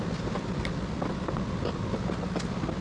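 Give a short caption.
Scattered clicks and snaps of plastic push-pin retainer clips being pried out of a pickup's radiator cover, over a steady low hum.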